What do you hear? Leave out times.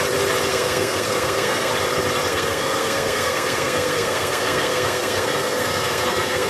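Aquarium pump running with a steady hum, under the even hiss and bubbling of air streaming up through the tank water.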